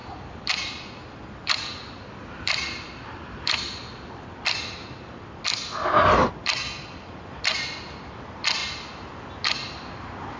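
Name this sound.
clock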